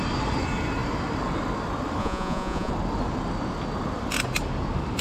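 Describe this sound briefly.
Steady rumble of wind and tyre noise on the microphone of a mountain bike riding along a street.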